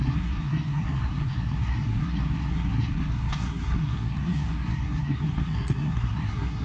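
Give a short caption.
Handheld hair dryer blowing steadily, a constant rush of air that is heaviest in the low end.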